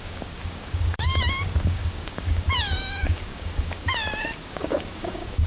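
Young British Shorthair kitten mewing four times, short thin high-pitched mews each dipping then rising slightly in pitch, while its mother grooms it, with soft low rustling and small clicks in between.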